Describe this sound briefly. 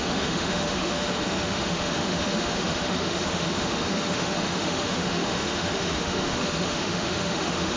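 Cabin noise inside the cockpit of a Hkp 14 (NH90) helicopter in flight. Its twin turboshaft engines, rotor and transmission make a steady, dense rush with faint constant whine tones, unchanging throughout.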